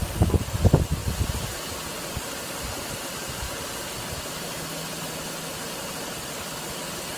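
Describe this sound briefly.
Car engine idling steadily, left running during a power-steering fluid change.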